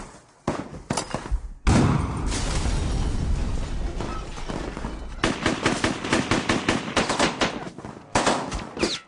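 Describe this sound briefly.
Automatic rifle fire in rapid bursts, shots crowding one after another.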